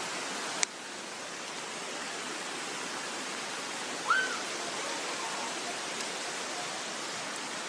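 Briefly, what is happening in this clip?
Water of a small rocky stream running and splashing over stones, a steady rush.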